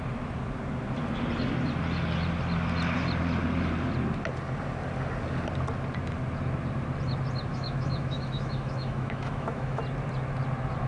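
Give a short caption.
EMD WDG4 diesel-electric locomotive's two-stroke V16 engine pulling a loaded container freight train up a grade: a steady low drone that grows louder as the locomotive draws nearer.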